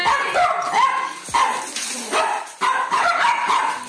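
Small dog barking over and over in short, high yips, several a second with brief pauses.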